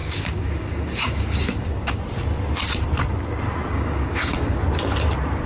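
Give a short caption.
Pokémon trading cards being flicked through by hand, each card slid off the front of a small stack and tucked behind.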